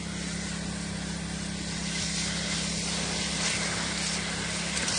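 Orchard spray lance hissing steadily as it sends a fine mist into apple-tree foliage, over a steady low hum. The hiss flares louder briefly about two-thirds of the way through and again near the end.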